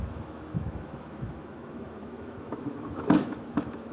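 Plastic air filter box of a 2007 Mercedes-Benz S550 being pulled up out of the engine bay, with a sharp plastic clatter about three seconds in and a few lighter clicks near the end, over a steady background hum.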